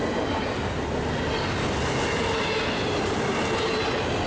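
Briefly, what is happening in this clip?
Double-stack intermodal freight train passing close by: a steady, loud rumble of well-car wheels rolling on the rails, with faint thin squealing tones from the wheels.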